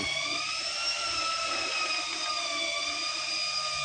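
A small electric motor whining steadily: several high thin tones held together and drifting slightly in pitch.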